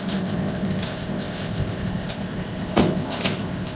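A plastic shaker bottle of dry BBQ rub being shaken over ribs on foil: a quick run of light rattles, about three or four a second, that stops a little past two seconds in. A single knock comes about three seconds in. A steady low hum runs underneath.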